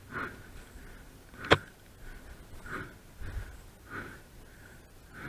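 A mountain-biker's hard, rhythmic breathing while riding, about one breath every two-thirds of a second, with a single sharp knock about one and a half seconds in.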